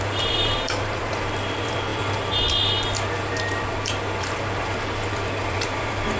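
Close-up eating sounds: chewing and small wet mouth clicks as fried pomfret is picked apart by hand and eaten, with scattered sharp clicks over a steady low hum.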